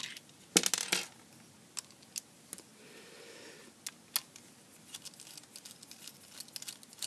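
Small precision screwdriver undoing the nuts and bolts of a plastic turbine case: scattered light clicks and taps of the tool and the small metal bolts and nuts being handled and set down, with a run of quick small ticks near the end.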